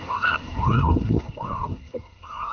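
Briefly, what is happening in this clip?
A young puppy whimpering.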